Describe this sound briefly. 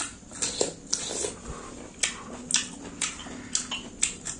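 Close-up eating sounds of a person chewing green mussels in sauce.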